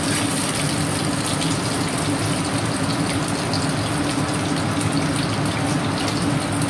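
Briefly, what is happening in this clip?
Hot oil sizzling steadily around pieces of hairtail fish frying in a pan, with scattered small pops and crackles.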